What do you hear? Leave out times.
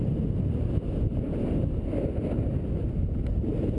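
Wind rushing over a skier's body-worn camera microphone while skiing downhill, a loud, steady low rumble that does not let up.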